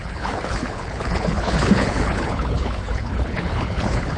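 Steady seaside water ambience: sea water moving and washing as an even noise, with no distinct events.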